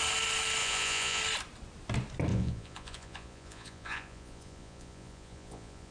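DeWalt cordless driver spinning steadily for about a second and a half as it backs out a bearing-shield screw on a kayak pedal drive, then stopping. A couple of thumps follow, the loudest sound here, then light clicks of small screws and metal parts handled on the bench.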